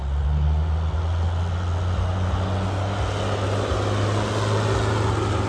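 Semi truck's diesel engine under hard load, pulling a weight-transfer sled down the track. It runs loud and steady with a deep engine tone, swelling just after the start as the truck comes past.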